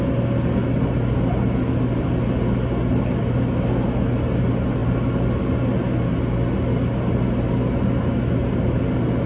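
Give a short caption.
Steady, even machine hum with a hiss, unchanging throughout, from a running kitchen appliance or fan.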